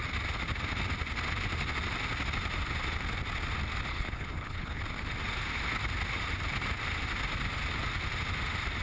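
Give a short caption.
Piper Cub's engine running steadily at low power.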